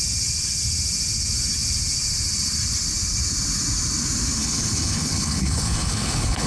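Steady high-pitched chirring of an insect chorus, over a low rumble. A few light knocks come near the end.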